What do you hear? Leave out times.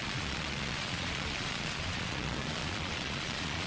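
Wind rushing over an action camera's microphone at motorway speed, a steady loud roar with a low rumble underneath.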